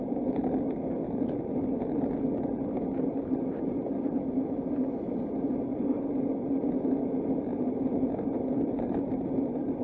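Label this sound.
bicycle ride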